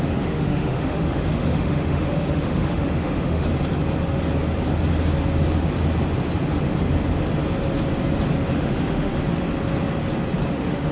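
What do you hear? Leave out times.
Airbus A321-200 jet engines at takeoff thrust, heard from inside the cabin over the wing, with the steady low rumble of the takeoff roll down the runway and a faint steady hum.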